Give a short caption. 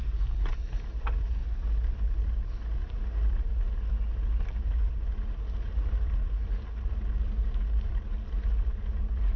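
Steady low rumble of wind on the microphone of a camera riding on a moving bicycle, with a few faint clicks.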